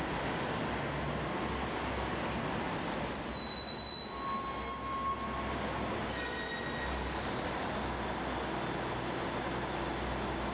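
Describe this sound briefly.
A 2009 New Flyer DE60LF articulated diesel-electric hybrid bus with a GM-Allison EP-50 drive runs with a steady low drone as it pulls in and stands at the platform.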